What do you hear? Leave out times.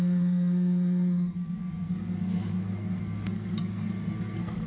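A Boeing 777-300ER's GE90-115B jet engine starting, heard from inside the cabin: a low whine that slowly rises in pitch as the engine spools up.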